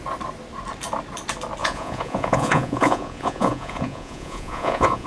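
Irregular small clicks, taps and light rattles of hands handling a 3D printer's LCD panel assembly: acrylic mounting plates, small screws and brass standoffs. One sharper click about two and a half seconds in is the loudest.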